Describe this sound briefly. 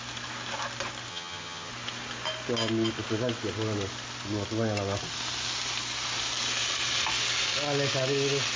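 Chopped garlic and ginger frying with sauce in a nonstick pan, stirred with a utensil that clicks and scrapes against the pan over a steady sizzle.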